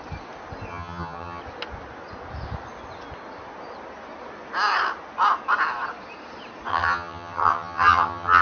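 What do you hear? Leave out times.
A bird calling outdoors.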